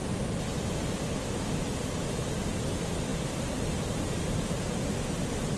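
River water rushing over a weir and through rocky rapids: a steady rush that cuts off suddenly near the end.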